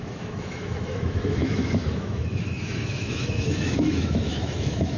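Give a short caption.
NS Koploper (ICM) electric intercity train.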